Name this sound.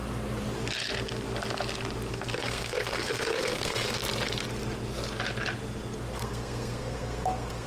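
pine nuts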